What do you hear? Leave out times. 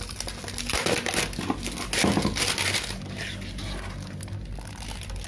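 Vinyl skin-decal sheet crinkling and rustling as it is unrolled and flexed by hand, with a few sharper crackles.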